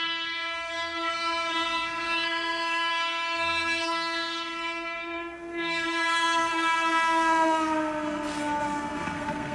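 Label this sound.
train horn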